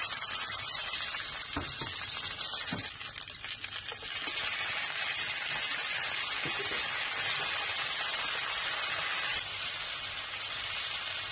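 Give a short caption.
Sliced onions and chicken wings sizzling loudly in hot oil in a nonstick frying pan.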